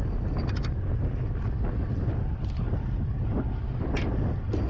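Wind buffeting the microphone with a steady low rumble, and a few short clicks and taps about a second in and again near the end.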